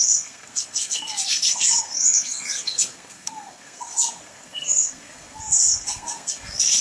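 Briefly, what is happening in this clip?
Several songbirds calling: quick high chirps and twitters that come in clusters.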